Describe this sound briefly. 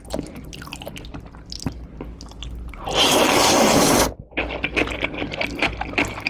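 Close-miked eating of seafood jajangmyeon (black bean noodles): wet chewing and smacking throughout.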